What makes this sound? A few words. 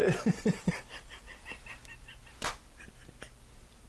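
voice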